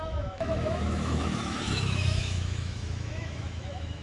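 Motor scooter riding past close by, its small engine growing loudest about two seconds in and then fading, with voices behind it.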